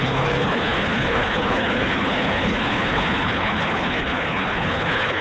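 Ford Focus on the move: a steady, loud mix of engine hum and tyre and road noise. A low engine note rises slightly and fades into the rumble about half a second in.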